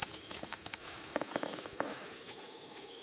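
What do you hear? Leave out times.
Continuous chorus of rainforest insects: an unbroken high shrill at two pitches together, with scattered faint clicks.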